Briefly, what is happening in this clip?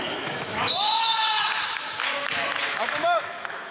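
Live basketball game sound in a gymnasium: a ball bouncing on the hardwood court amid indistinct players' voices, echoing in the large hall.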